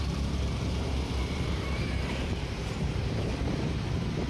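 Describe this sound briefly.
Steady low engine rumble and road noise from a moving vehicle, with wind on the microphone.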